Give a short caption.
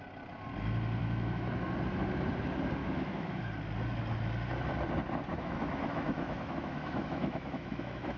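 Ford Ranger PX ute's engine working under load as it crawls over a rutted off-road climb.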